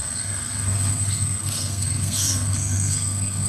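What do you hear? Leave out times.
Steady high-pitched insect chirring.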